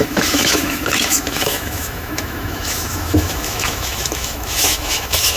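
Sheets of crafting paper rustling and crackling as they are handled, unfolded and laid down, with the denser rustling in the first second or two and only a few faint ticks after.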